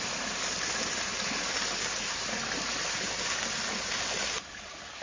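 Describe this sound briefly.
Steady rushing of a small stream and waterfall, its loudness stepping up and down abruptly several times.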